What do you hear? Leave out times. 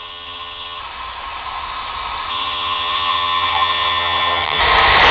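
An electric train approaching at speed on the near track.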